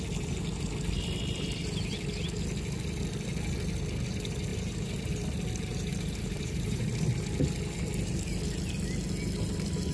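Boat under way on a calm lake: a steady low rumble with water trickling and splashing along the hull.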